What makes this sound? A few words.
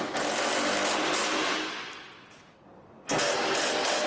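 impact driver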